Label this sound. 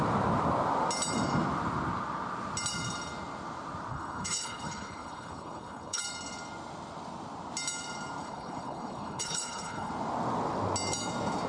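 crossing bell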